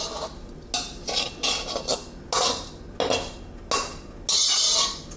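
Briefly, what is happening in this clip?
Metal spatula scraping and clinking against a metal wok as stir-fried bamboo shoots are scooped out into a bowl: a string of about ten sharp scrapes and knocks.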